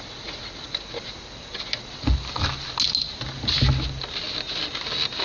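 Hands working a rubber air-intake hose and its clamp loose in a Toyota Prius engine bay: scattered light clicks and rubbing, with two sharp clicks a little past two and a half seconds in and a couple of dull bumps.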